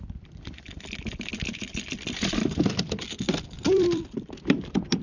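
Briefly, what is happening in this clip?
Rapid clicks and rattles of a hooked topwater lure and pliers being handled over a plastic kayak deck as a small redfish is unhooked.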